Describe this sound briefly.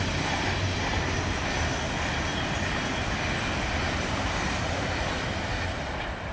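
A Virgin Trains Pendolino electric express passing at speed.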